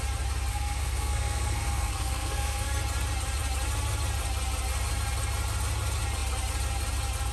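Carbureted V8 car engine idling steadily.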